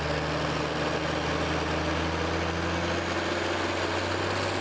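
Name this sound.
tractor engine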